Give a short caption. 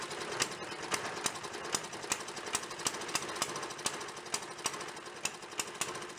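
Antique single-cylinder Briggs & Stratton engine bursts into life and runs with a rapid, sharp firing beat while its carburetor is adjusted.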